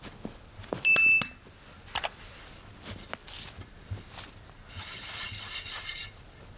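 Footsteps and crunching in snow, with a sharp metallic clink of a pan about half a second in that rings briefly. Near the end, snow is scrubbed around inside the pan by hand for about a second and a half.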